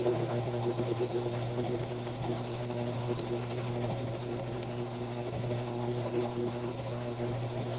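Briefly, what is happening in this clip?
Small bench drill press running steadily as its bit bores a hole into a brass rod.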